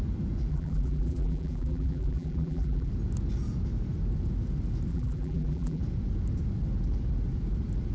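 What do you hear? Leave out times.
Boeing 737-800 cabin noise on final approach, heard from inside at a window seat: a steady, loud, low rumble and rush from its CFM56-7B engines and from air flowing over the wing with the flaps extended.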